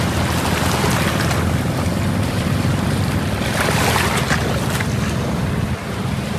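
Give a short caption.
Open sea waves washing and splashing, swelling in four surges over a steady low rumble.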